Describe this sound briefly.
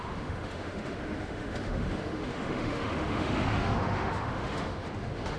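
Wind and road noise from a moving bicycle, with motor vehicles passing in several swells.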